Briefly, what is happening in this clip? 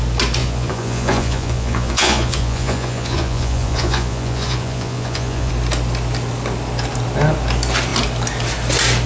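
Scattered small clicks and scrapes of a screwdriver on a light switch's terminal screws and of wires being worked loose from the terminals, with a couple of sharper clicks, over a steady low hum.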